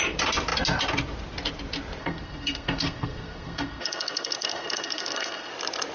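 Metal clinks as a bolt and tool are fitted at a gearbox mounting bracket, then a hand ratchet clicking rapidly from about three and a half seconds in as the bolt is tightened.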